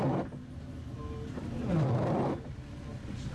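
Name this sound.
windscreen wiper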